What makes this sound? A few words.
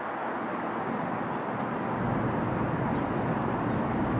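helicopter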